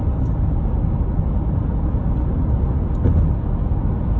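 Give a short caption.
Steady low rumble of a car driving on a highway bridge: tyre and engine noise heard from inside the cabin.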